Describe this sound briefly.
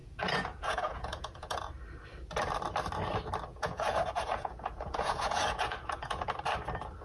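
Plastic sliding door of a Lionel O-gauge ammunition stock car slid along its track by hand.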